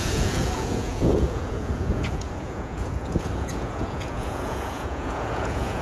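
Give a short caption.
City street ambience: a steady traffic rumble with vehicles passing, and wind buffeting the microphone.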